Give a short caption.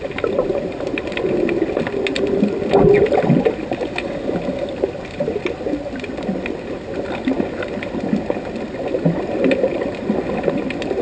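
Underwater ambience heard through a GoPro's waterproof housing.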